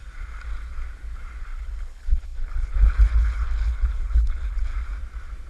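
Wind buffeting a helmet-mounted camera's microphone at skiing speed: a heavy, rough rumble that grows louder about two seconds in, over a steady hiss of skis running on snow.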